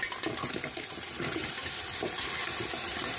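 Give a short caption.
Onion-tomato masala sizzling in a large metal pot as cleaned raw crabs go in.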